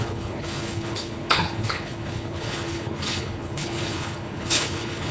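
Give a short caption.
Aluminium foil crinkling and rustling in short, irregular bursts as a whole fish is handled and stuffed on it, over a steady low hum.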